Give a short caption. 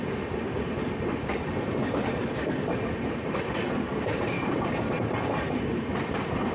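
Sarnath Express passenger train running along the rails, heard from aboard the moving coach: a steady rumble of wheels with clickety-clack over the rail joints, growing a little louder through the stretch.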